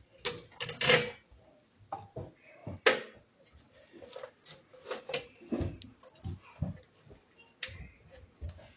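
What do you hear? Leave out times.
Irregular clicks, taps and knocks of hands and a tool working parts into a circuit breaker panel while its cover is fitted.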